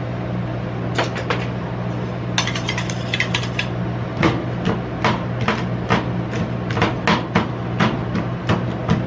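Metal spatulas striking a steel ice-cream cold plate as they chop chunks of chocolate-coated ice cream bar into the frozen cream, with sharp clinks. A few light taps come first; from about four seconds in, the chopping runs as a quick, regular rhythm, a little over two strikes a second, over a steady low hum.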